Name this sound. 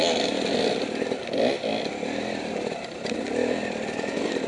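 dirt bike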